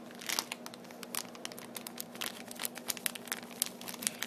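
A hand kneading mashed boiled potato with spice powder in a stainless steel bowl: irregular, quick crackly clicks and squelches, over a faint steady low hum.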